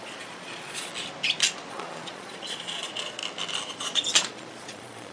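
Knife blade cutting and scraping along the edge of a sandal's new sole, trimming off the excess in several rasping strokes, the longest near the middle.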